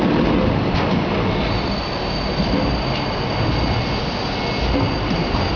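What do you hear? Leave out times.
YF460 automatic roll-fed screen printing machine running: a steady mechanical rumble and hiss of its rollers and drive.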